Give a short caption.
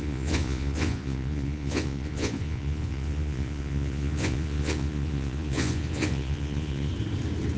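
Passenger train coaches rolling past: a steady low rumble with many sharp, irregular clacks of the wheels on the track.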